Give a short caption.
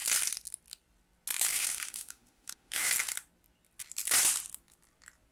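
Dried clay coating on clay ice-cream bars cracking and crunching as fingers squeeze and peel it. Five bursts of crackling, the last one longer and broken into many small cracks.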